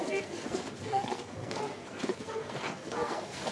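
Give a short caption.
Indistinct chatter of children and adults, with no clear words, in a busy gym room.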